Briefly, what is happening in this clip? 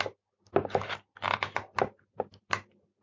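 Irregular clusters of sharp clicks and clacks from a hot glue gun, its trigger squeezed to lay glue onto the back of a circuit board.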